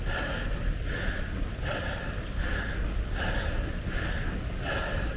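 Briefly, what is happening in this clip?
A cyclist breathing hard in a quick, even rhythm while pedalling up a climb, over a steady low rumble of wind and tyres on the road.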